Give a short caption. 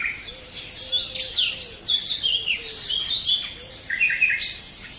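Nightingale singing: separate phrases of varied whistles and chirps, broken by runs of fast repeated notes.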